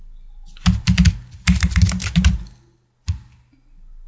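Typing on a computer keyboard: two quick runs of keystrokes in the first half, then a single keystroke near the end.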